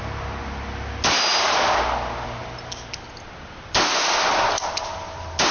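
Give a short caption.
Four shots from a Bond Arms Stinger double-barrel derringer pistol in .380 ACP firing 95-grain full metal jacket practice loads, each with a long fading ring.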